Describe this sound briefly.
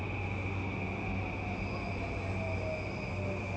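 Inside a JR East E235 series motor car: the train's running rumble, with the traction inverter and motors whining in several tones that slide slowly downward as the train slows on the approach to a station.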